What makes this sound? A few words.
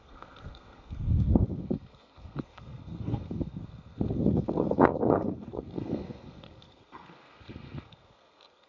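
wind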